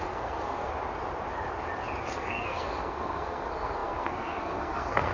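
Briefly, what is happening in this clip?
A steady breeze rustles through the woodland trees.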